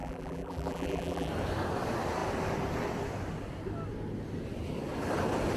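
Ocean surf: waves breaking and washing up the beach, with a louder wave breaking near the end, and wind rumbling on the microphone.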